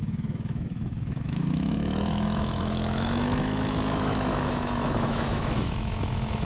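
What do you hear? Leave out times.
GY6 150cc four-stroke single-cylinder scooter engine pulling away from a stop.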